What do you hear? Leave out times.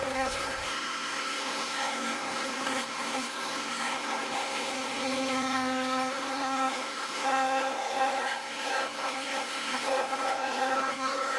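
Corded oscillating multi-tool running with a steady whine, its blade cutting along a saw line in the van's plywood floor.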